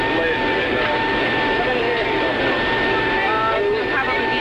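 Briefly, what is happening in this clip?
Jet aircraft engines heard inside the cabin: a steady drone with a constant high whine.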